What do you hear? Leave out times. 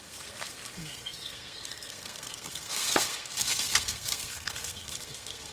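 Clear plastic bag rustling and crinkling as handfuls of wet seasoned goat meat are dropped into it.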